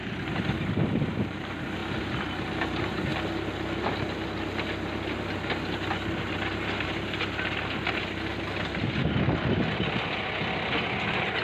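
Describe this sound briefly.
Tractor engine running steadily as it pulls a seed drill sowing groundnut, with clatter from the drill's metal frame and chain drive, swelling louder a few times.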